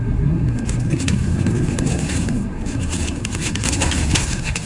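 A knife cutting into a thick desert rose (Adenium) stem: scattered small cracks and crackles, growing denser near the end, over a steady low rumble.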